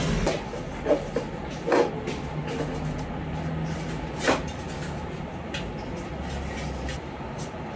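A few sharp knocks and bumps of objects being handled, the two loudest about one and a half and four and a half seconds in, over a low steady hum.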